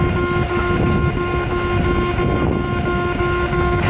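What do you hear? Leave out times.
Kintetsu 50000 series 'Shimakaze' electric limited express train approaching and passing.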